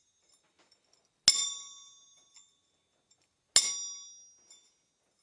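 Hand hammer striking a steel center punch on square steel bars lying on an anvil: two sharp metallic strikes about two seconds apart, each ringing out and dying away over about a second. Each strike marks a bar for a forged half-lap joint.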